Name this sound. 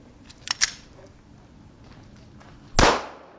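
gunshot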